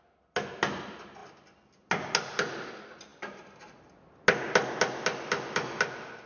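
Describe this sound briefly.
Hammer driving a sharpened gasket scraper, used as a chisel, through the rusted outer sheet-metal panel of an HK Holden front fender.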